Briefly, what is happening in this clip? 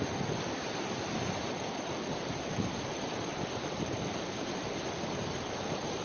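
Spring-fed mountain stream rushing over rocks: a steady, even rush of white water.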